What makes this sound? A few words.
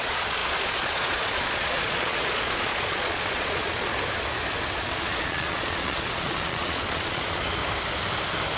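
waterfall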